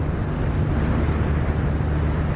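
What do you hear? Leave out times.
Jabiru J160's four-cylinder Jabiru 2200 engine and propeller droning steadily in flight, with heavy wind rush over the externally mounted camera.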